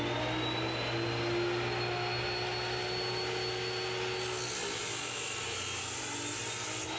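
Metal-cutting chop saw running and cutting steel axle stock, a steady drone with a harsher, higher edge between about four and a half and six and a half seconds in.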